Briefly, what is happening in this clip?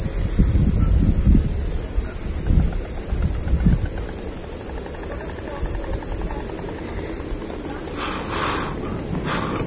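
Crickets chirring steadily in a high, continuous tone.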